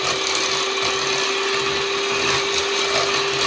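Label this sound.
hand mixer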